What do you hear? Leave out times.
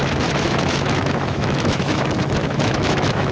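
Old Evinrude Fastwin twin-cylinder two-stroke outboard running at a steady pitch, pushing an inflatable dinghy along, with heavy wind noise buffeting the microphone.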